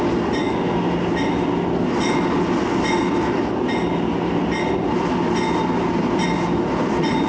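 Freight train rolling past on the adjacent track, heard from the roof of a moving locomotive: a steady loud rumble under a constant locomotive drone. Regular clicks of wheels over rail joints come about one every second.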